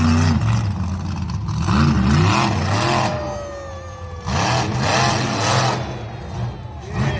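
Monster truck's engine revving hard, its pitch rising and falling again and again as the truck charges and wheelies, with a thin falling whine about halfway through.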